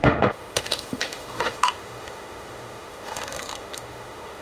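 A glass measuring cup and a plastic bottle being handled: two sharp knocks near the start, then a few lighter clicks. A little past three seconds in there is a faint trickle as liquid hand sanitizer is poured from the cup into the bottle.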